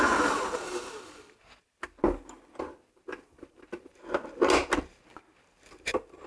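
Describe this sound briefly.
Kenwood Titanium Chef Baker XL stand mixer running with its dough hook turning in the empty stainless steel bowl.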